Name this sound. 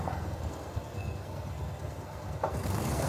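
car engine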